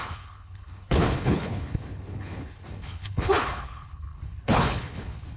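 A gymnast's tumbling on a sprung tumble track and landing on a crash mat: four sharp thuds, the loudest about half a second in, each ringing on briefly in the large gym hall.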